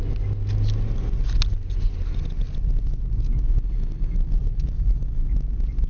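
Steady low rumble of a car running, heard from inside the cabin. It starts abruptly just after the beginning.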